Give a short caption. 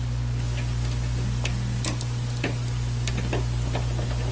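Small, irregular clicks and taps of a servo motor's power cable and ground wire being handled and fitted to a servo drive, over a steady low hum.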